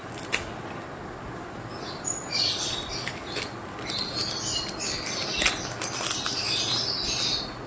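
Small birds chirping in repeated short bursts, with a few light clicks.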